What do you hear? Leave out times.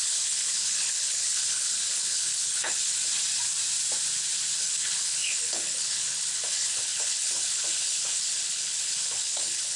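Pieces of raw pork sizzling steadily in hot oil in a large metal wok as they are sautéed until fried, the sizzle easing slightly over time. A wooden spatula stirs the meat.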